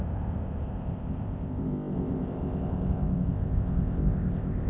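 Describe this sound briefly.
A motor vehicle's engine running nearby: a steady low hum whose pitch shifts a little up and down.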